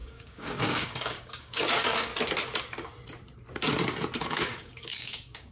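Plastic packet of tiger nuts crinkling and rustling as it is handled, in several bursts, with one sharp click a little before the end.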